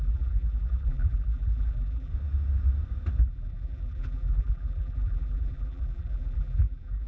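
Steady heavy rumble in the cockpit of a Boeing 747 rolling down the runway on its landing rollout, with a few faint clicks.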